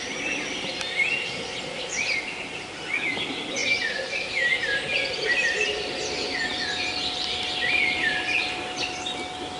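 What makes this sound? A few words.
duck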